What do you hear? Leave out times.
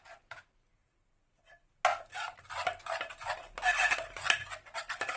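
Metal spoon stirring thick marinade in a stainless-steel bowl: a few short scrapes.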